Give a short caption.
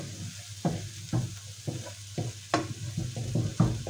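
Broccoli sizzling as it fries in a deep non-stick frying pan: a steady hiss of frying, with frequent knocks and scrapes of a wooden spoon stirring against the pan.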